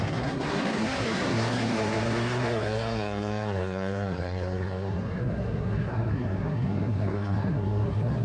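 Drag-racing motorcycles, a Kawasaki Ninja R and a Suzuki Satria F, launching hard about half a second in. Their engine pitch climbs and drops back with each gear change as they accelerate away, then settles to a steadier, lower drone.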